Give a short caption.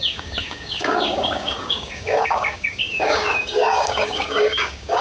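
Animal sounds.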